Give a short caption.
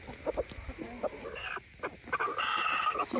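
Chickens clucking.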